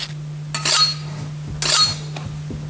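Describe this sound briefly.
Metallic clinks and rings. A sharp hit comes first.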